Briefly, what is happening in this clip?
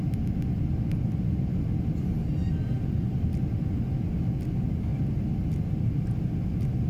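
Steady low roar of a jet airliner's engines and rushing air heard inside the cabin.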